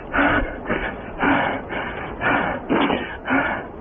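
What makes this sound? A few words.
footsteps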